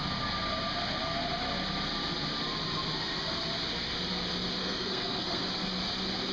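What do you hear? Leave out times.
Paris Métro train pulling out of an underground station and accelerating past: continuous rolling rumble and running noise of the train.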